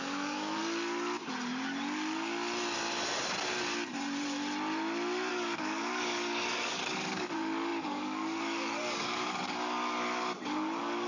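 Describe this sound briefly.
Turbocharged BMW E30 engine held at high revs in a burnout. Its pitch wavers up and down.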